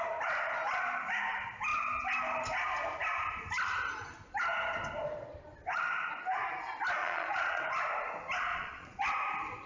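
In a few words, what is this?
dog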